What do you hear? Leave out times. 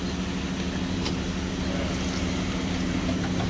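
Steady low mechanical hum, like an engine running out of sight.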